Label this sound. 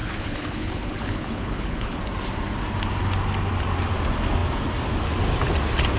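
traffic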